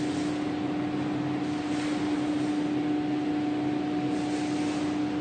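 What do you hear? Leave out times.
Ricardo TAD100GE diesel engine of a 100 kW generator set running steadily at governed speed, a constant hum over the rush of its radiator fan.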